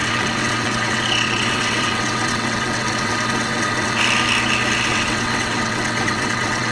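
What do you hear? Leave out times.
1953 BCA jig borer running steadily, its motor and spindle drive giving a constant hum made of several steady tones while the tool cuts into a brass workpiece.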